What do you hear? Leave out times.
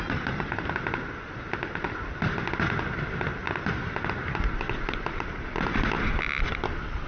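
Aerial fireworks bursting overhead, with a continuous run of sharp pops and crackling throughout.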